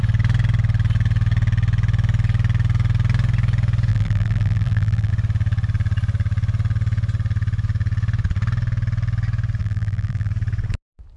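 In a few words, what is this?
ATV engine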